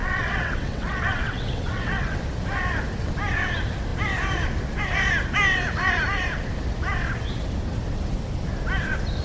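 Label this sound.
birds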